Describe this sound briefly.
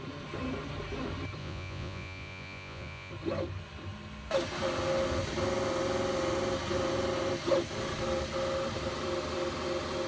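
Dremel 3D printer running a print.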